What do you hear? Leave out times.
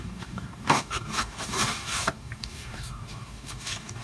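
Pen box sliding against its cardboard outer sleeve and being handled.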